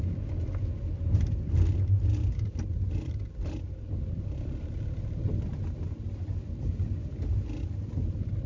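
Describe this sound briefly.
Steady low rumble of a car's engine and tyres heard inside the cabin while driving on a wet road, with a few scattered faint clicks.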